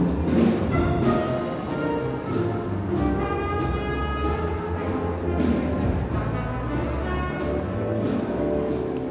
Vilnius, Shinkarenko jazz band
Shinkarenko jazz band at the international Vilnius Art11 fair opening